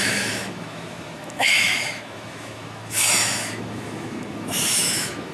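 A woman breathing out hard with each crunch, a sharp breath about every second and a half, five in all, the breathing of a tiring set of sit-up crunches.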